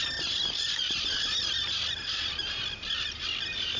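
A dense chorus of birds calling over and over: many short, arched, high-pitched calls overlapping without a break. One sharp click about a second in.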